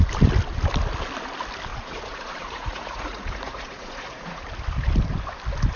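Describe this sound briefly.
Sea water lapping and gurgling close by.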